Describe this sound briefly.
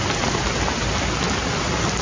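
Steady rain falling, an even hiss that does not let up.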